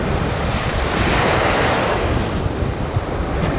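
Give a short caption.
Small waves breaking and washing up a sandy shore.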